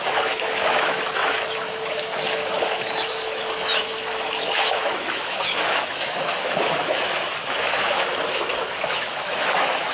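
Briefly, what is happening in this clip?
Water splashing and trickling without a break, full of short irregular crackles, with a few faint bird chirps and a thin steady tone that stops and restarts.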